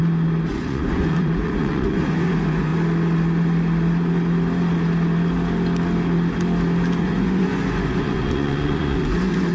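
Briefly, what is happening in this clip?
Race car engine heard from inside the cockpit while racing, running hard at high revs.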